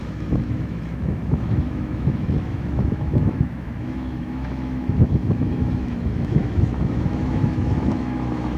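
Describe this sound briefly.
An off-road 4x4's engine running under changing load, its pitch rising and falling.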